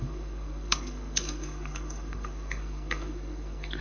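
Scattered clicks of a computer keyboard and mouse as code is pasted into an editor: two sharper clicks about one and one and a half seconds in, then a few fainter ones, over a steady low hum.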